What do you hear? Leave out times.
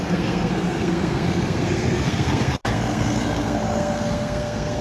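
Jet engine noise of airliners climbing out after takeoff.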